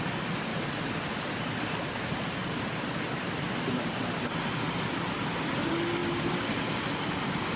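Shallow forest stream rushing over rocks: a steady, even rush of water.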